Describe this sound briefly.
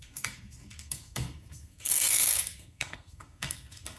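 Ratcheting screwdriver clicking as it works screws on an oil pump.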